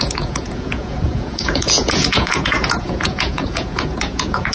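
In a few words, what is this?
hair curlers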